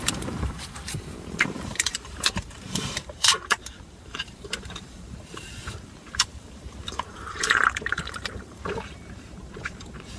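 A person chewing a mouthful of protein bar with the mouth closed, with scattered sharp crinkles of its foil wrapper; the loudest crinkle comes about three and a half seconds in.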